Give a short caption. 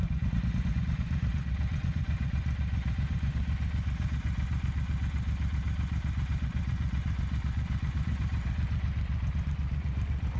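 Triumph Bonneville T120 parallel-twin running through Predator Pro shorty exhausts.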